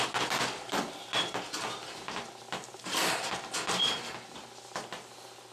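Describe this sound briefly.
Small wire-mesh metal cage handled, its thin wires clinking and rattling against each other and the frame in several bursts of clatter.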